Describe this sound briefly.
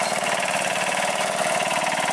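Sears Suburban garden tractor engines running steadily while the tractors push dirt with their front blades.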